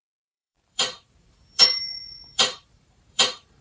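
Metronome clicking at 75 beats per minute as a count-in: four evenly spaced clicks, the second with a brief ringing tone.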